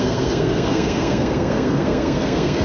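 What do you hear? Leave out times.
Passenger railway coach rolling over jointed track and pointwork, heard from the coach's window.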